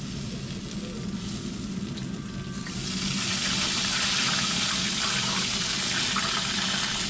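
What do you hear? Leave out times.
Crackling sizzle from the open smoker as whole smoked chickens are lifted out, fat and juices sizzling on the hot surfaces.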